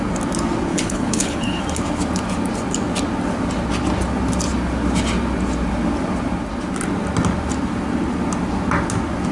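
Small irregular clicks and scratches of hands handling a smartphone's opened internals and shielding tape, with one sharper click about nine seconds in, over a low steady hum.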